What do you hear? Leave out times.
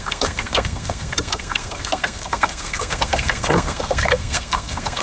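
Small waves lapping against the hull of a wooden rowing tender: many short, irregular splashes and clicks, over a low steady rumble of wind.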